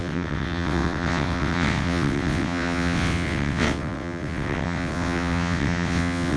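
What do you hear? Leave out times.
Several motocross bikes' engines revving hard and easing off as riders accelerate and brake along the track, a dense overlapping mix of rising and falling engine notes.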